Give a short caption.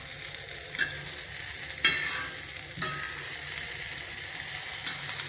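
An egg-coated tikki sizzling steadily as it fries on a flat griddle. A metal spatula scrapes against the pan a few times as the patty is pushed and turned.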